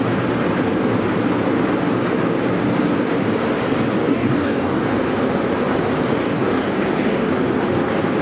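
Steady rushing noise of a ceramics factory floor with its kiln firing, even and unchanging throughout.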